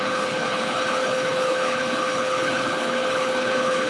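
Dyson upright vacuum cleaner running steadily: a constant whine over the rush of its airflow.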